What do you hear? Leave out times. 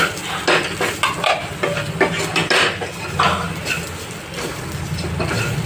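Wooden spatula scraping and knocking against a nonstick kadai as masala powder is stirred into frying onions and green chillies, with a faint sizzle.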